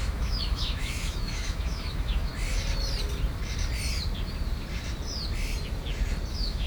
東港金斗公廟, Jhuangwei Township - In front of the temple
In front of the temple, Traffic Sound, Birdsong sound, Small village
Sony PCM D50+ Soundman OKM II